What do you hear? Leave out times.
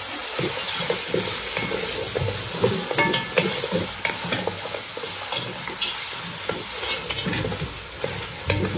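A wooden spoon stirring chicken pieces through a frying tomato and palm-oil sauce in a metal pot: a steady sizzle under repeated scrapes and knocks of the spoon against the pot.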